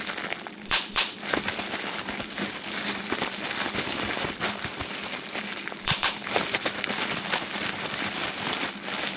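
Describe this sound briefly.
Bubble wrap (aircap) being popped between the fingers.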